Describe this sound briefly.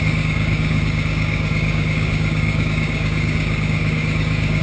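A truck engine idling steadily.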